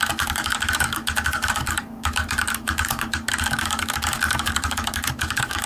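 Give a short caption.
Fast typing on a Glorious GMMK Compact 60% mechanical keyboard with tactile Gateron Brown switches and ABS double-shot keycaps: a steady clatter of keystrokes.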